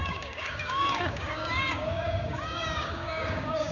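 Basketball players running and dribbling on a hardwood gym court, with short sneaker squeaks and the thump of the ball, amid shouting voices.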